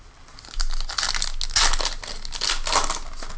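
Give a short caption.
Plastic wrapping of Panini Contenders football card packs and box being torn and crinkled by hand, in irregular rustles, with a few dull knocks.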